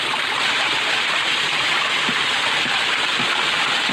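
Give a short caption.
Waterfall and its stream rushing: a steady hiss of falling, running water.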